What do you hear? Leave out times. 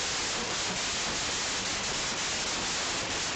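Loud, steady hiss like static or white noise, even from low to high with a faint steady tone beneath it, drowning out the room.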